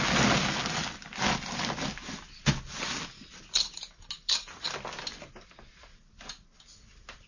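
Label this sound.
plastic sack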